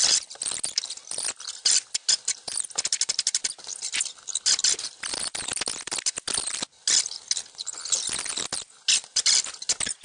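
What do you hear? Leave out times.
Stylus scratching across a graphics tablet in quick, short strokes.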